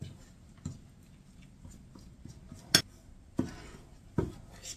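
Metal fork clinking and scraping against a glass mixing bowl while working flour, eggs and butter into a dough: scattered irregular taps, the sharpest about three seconds in.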